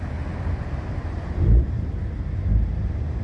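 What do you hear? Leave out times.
Wind buffeting the microphone over the wash of surf breaking on a beach.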